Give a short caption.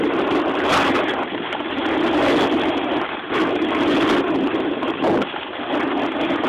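Wind buffeting the microphone over the hiss and scrape of sliding on snow during a snowboard run.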